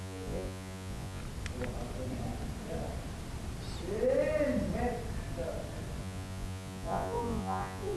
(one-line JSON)
{"title": "Höchstadt, Deutschland - talk during the small hours", "date": "2013-07-19 03:15:00", "description": "the softness of the recording may not represent the original dynamics of the woman speaking very loudly with nonexistent people during the night, as I could hear her, as I was teaching at the geriatric home in Höchstadt then. She had incredible things to tell, & everybody was made to listen.", "latitude": "49.70", "longitude": "10.80", "altitude": "270", "timezone": "Europe/Berlin"}